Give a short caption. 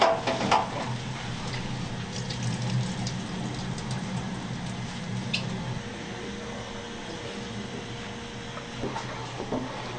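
Water running, its flow changing a few times, over a steady low hum, with a few short clinks and knocks.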